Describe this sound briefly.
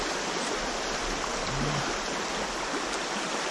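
Steady rush of a shallow, fast-flowing river running over a stony riffle.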